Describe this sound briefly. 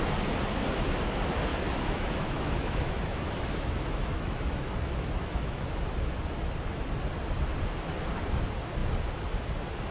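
Hurricane-force wind from Hurricane Ian's eye wall blowing hard and steadily, buffeting the microphone.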